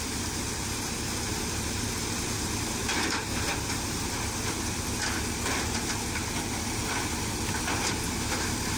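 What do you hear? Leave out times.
Tractor-driven thresher running steadily while dry chickpea plants are fed in, with frequent sharp clicks and knocks over the machine's noise.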